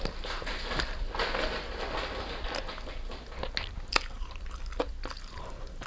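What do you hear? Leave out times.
Close-miked eating: crunchy bites and chewing of a fried chicken cutlet and wide flat noodles in chili oil.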